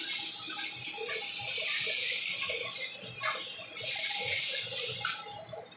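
Chicken pieces and potatoes frying in spiced oil in a steel wok over a gas flame: a steady sizzle with scattered crackles and a few sharp clicks.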